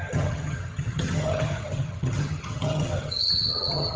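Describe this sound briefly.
Basketball bouncing and being dribbled on a hardwood gym floor, with rubber-soled sneakers squeaking in short high-pitched chirps as players cut and stop, and players' voices, all echoing in a large gym hall.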